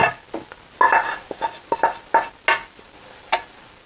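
Wooden spatula scraping and knocking against a nonstick frying pan as the last of a cooked dish is scraped out onto a plate: about a dozen short scrapes and taps, quick in the first three seconds, then a couple of sparse ones.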